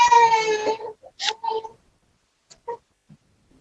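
A cat meowing: one drawn-out high meow about a second long, falling slightly in pitch, followed by a couple of short, fainter sounds.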